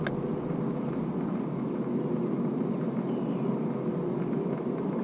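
Steady hum of a fishing boat's motor with a faint whine, holding even throughout.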